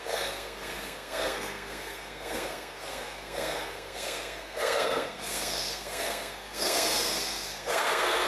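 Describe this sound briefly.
A man breathing hard, out of breath from circuit training with deadlifts, burpees and chin-ups.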